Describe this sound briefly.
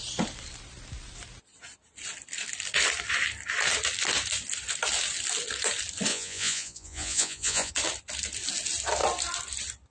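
Plastic packaging crinkling and tearing as a parcel in a plastic mailer bag is opened and white plastic bottles are unwrapped. A few sharp knocks come as bottles are set down on the table.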